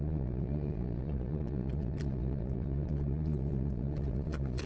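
Steady low rumble of a car engine idling, heard from inside the cabin. A few light clicks sound on top, about two seconds in and again near the end.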